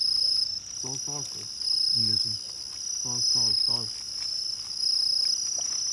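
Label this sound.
cricket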